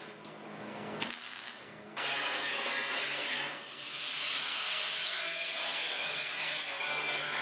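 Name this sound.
welder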